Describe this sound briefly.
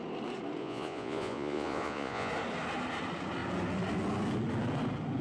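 Military jet fighter flying a low pass.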